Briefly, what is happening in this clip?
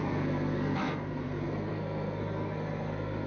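Diesel engine of a JCB 3DX backhoe loader running steadily close by.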